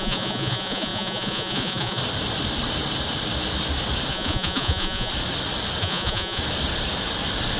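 Steady, high-pitched chorus of forest insects: a dense, unbroken buzzing that holds the same level throughout.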